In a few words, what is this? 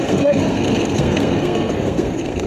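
dirt bike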